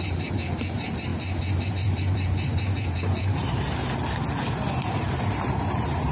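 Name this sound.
insects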